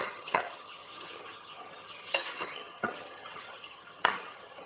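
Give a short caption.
A spoon clinking against a bowl in about eight light, irregularly spaced knocks while raw chicken pieces are mixed with lemon juice and salt.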